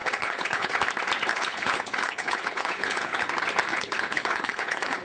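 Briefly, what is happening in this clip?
Crowd applauding: many hands clapping in a dense, unbroken patter.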